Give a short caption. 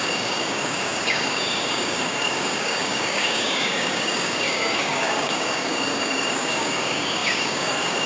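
Outdoor ambience: a steady high insect drone over a soft background hiss.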